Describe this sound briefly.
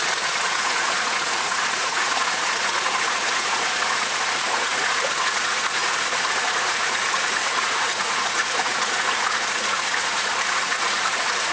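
Steady rushing of running water into a koi pond, even and unbroken throughout.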